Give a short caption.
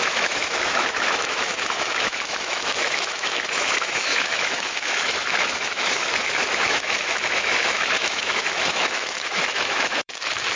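Chicken pieces frying in oil in a pan over a wood fire.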